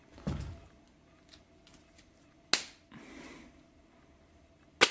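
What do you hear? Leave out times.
Sharp plastic snaps and clicks from a nylon double zip-tie cuff being worked with pliers and handled.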